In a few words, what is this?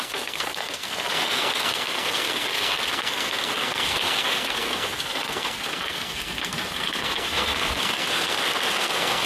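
rain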